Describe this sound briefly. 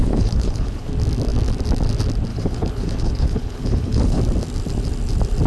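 Wind rushing and buffeting over the microphone of a camera riding along on a moving bicycle, a loud, uneven low rumble that rises and falls in gusts.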